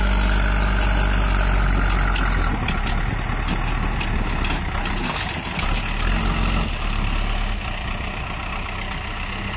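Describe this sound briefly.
JCB backhoe loader's diesel engine running hard under load while working the front loader bucket, revving up in long spells and dropping back toward idle in between.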